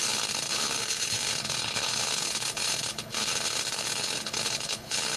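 Electric welding arc crackling steadily while a bead is run around an exhaust pipe joint to seal an exhaust leak, with two short breaks where the arc stops and restarts.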